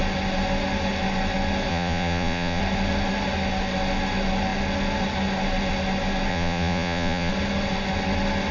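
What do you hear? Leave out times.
John Deere 750K crawler dozer's diesel engine running steadily under load as the dozer pushes dirt, heard from the cab.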